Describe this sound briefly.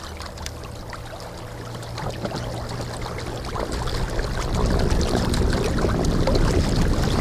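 A small boat under way on a lake.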